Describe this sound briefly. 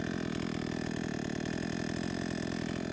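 Husqvarna 266XP two-stroke chainsaw running at high revs and dropping back.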